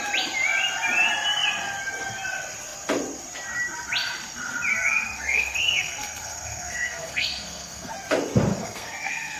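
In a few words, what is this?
rooster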